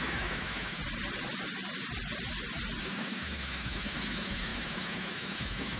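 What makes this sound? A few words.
steam sterilizer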